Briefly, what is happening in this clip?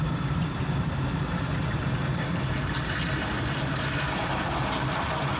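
Fanuc Robocut wire EDM machine humming steadily while its work tank drains.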